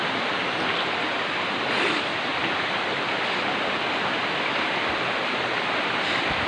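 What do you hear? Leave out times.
Steady rush of a small river cascade pouring into a rock pool.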